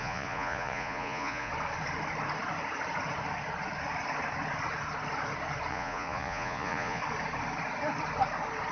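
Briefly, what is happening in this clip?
Rushing floodwater pouring over a rocky riverbed, steady throughout, with the diesel engine of a JCB backhoe loader running low underneath as it wades through the current.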